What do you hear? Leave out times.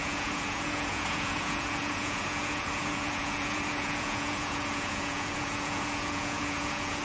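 Induction tube heat-treatment line running while a red-hot steel tube feeds through the heating coil: a steady machine hum with a constant low tone under an even hiss.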